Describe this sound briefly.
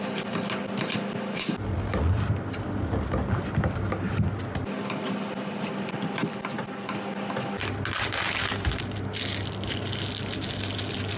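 Kitchen food preparation: repeated sharp knife strokes and scraping on a wooden cutting board.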